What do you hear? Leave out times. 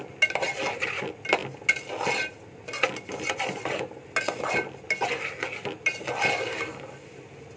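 Metal spoon stirring and scraping semolina as it roasts in a steel pan, in irregular strokes with light clicks of metal on metal. The semolina is kept moving so it turns golden without sticking or burning on the bottom.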